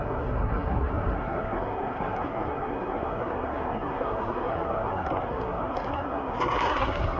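Steady low rushing of wind and river water on the microphone while a hooked bass is played in, with splashing near the end as the fish thrashes at the surface.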